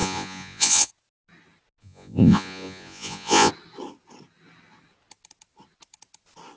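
Clicks and taps at a computer keyboard and mouse: three quick sharp clicks about half a second in, two louder, duller knocks a little later, then light scattered key taps near the end.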